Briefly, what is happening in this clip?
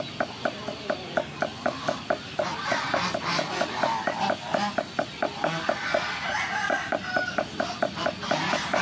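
Cleaver chopping garlic on a thick round wooden chopping block: a couple of single knocks.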